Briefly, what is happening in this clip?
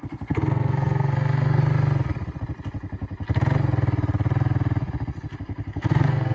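Honda 300 ATV's air-cooled single-cylinder four-stroke engine revving hard under heavy load, pulling a trailer stacked with cinder blocks through mud.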